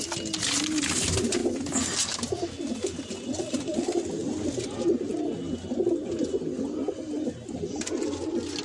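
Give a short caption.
Madrasi pigeons cooing continuously, several voices overlapping in a low wavering burble, with occasional brief bumps.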